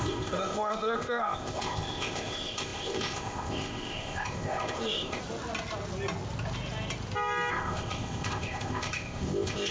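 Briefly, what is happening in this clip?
Eggs sizzling on a large flat iron street-stall griddle, with metal spatula and scraper clicking, scraping and chopping against the iron.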